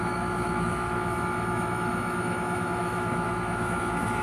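Steady background hum of a running machine, with several constant tones over an even low noise that stays level.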